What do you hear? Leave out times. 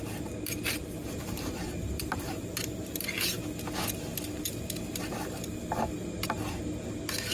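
Scattered sharp clicks and light metallic clinks, irregular, as of utensils being handled while slicing and serving meat, over a faint steady hum.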